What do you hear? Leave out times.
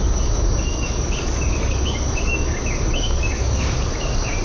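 Steady high-pitched shrilling of insects along the wooded lakeshore, over a low outdoor rumble.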